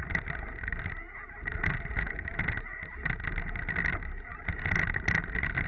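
Water rushing and splashing against the bow of a racing rowing eight under way, with wind on the bow-mounted microphone. Irregular sharp louder splashes come through, several close together near the end.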